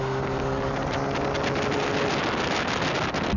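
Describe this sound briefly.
Steady road and wind noise of cars travelling at highway speed.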